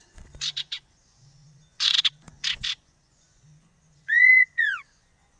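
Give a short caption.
Common iora calling: a few short harsh notes.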